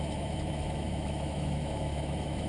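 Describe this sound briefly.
Aeroprakt A22LS's Rotax 912 flat-four engine and propeller running steadily at low taxi power, heard from inside the cockpit.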